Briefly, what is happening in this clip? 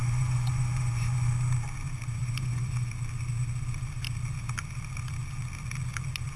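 Car engines idling steadily.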